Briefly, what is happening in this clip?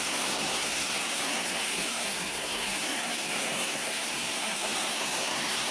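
Muddy floodwater of a swollen river rushing past in a steady, continuous flow.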